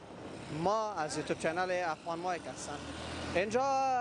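A man talking over street traffic, with a three-wheeled cargo motor rickshaw passing close by, its engine rumbling low under the voice near the end.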